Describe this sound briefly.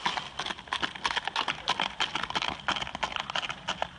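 Hooves of a young Tennessee Walking Horse gelding striking a gravel driveway under a rider.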